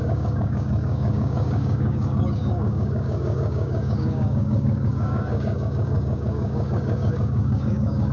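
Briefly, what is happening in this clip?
Fishing boat's engine running steadily under way, a loud low drone, with the sea rushing past the hull.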